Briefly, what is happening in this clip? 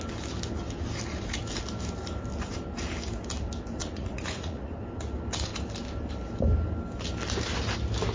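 Scissors snipping through a folded, double-layered aluminium foil tray: repeated sharp blade clicks with the crinkle of the foil.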